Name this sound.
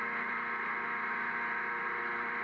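inflator fan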